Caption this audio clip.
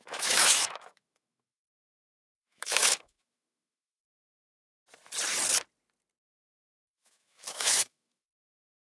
Sound effects > Objects / House appliances
Tearing up the paper 1
The sound of paper tearing. Recorded using Tascam Portacapture X8. Please write in the comments where you plan to use this sound. I think this sample deserves five stars in the rating ;-)